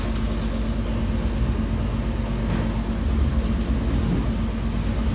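Vibratory bowl feeder buzzing steadily as it shakes steel washers along its track onto a running conveyor belt, with a constant low hum. Two sharp clicks sound, one just after the start and one near the end.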